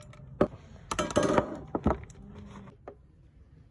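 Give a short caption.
Close handling noises.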